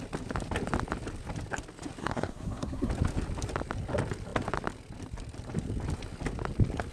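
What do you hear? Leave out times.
Mountain bike riding down a rocky trail: tyres rolling and knocking over loose stones, with the bike rattling in a dense run of irregular clicks and knocks over a low rumble.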